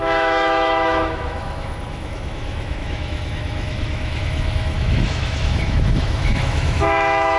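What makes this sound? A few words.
train horn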